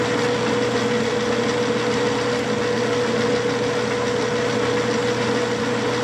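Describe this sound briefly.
A Clausing metal lathe runs steadily at 360 RPM under power feed while a Brown & Sharpe pinch-type knurling tool rolls a medium diamond knurl into the turning rod.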